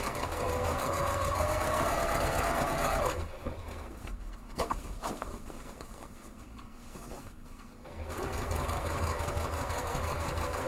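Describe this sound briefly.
Juki sewing machine stitching a side seam of a fabric box from the top edge down to the base seam. It runs in two spells.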